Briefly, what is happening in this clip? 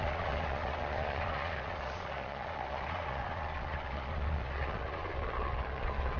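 A4 Pacific steam locomotive 60009 working hard with a passenger train, its exhaust a continuous loud rush.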